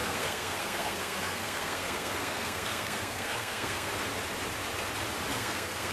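Steady hiss from the recording's background noise, with a faint low hum and no distinct events.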